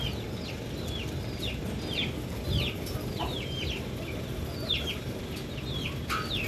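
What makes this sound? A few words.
birds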